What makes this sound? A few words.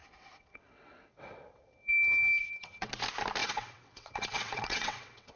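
shotgun loading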